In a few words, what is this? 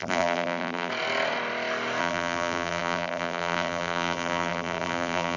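drill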